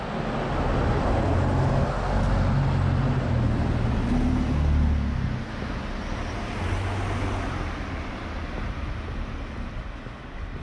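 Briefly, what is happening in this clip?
A car driving past close by on a narrow street.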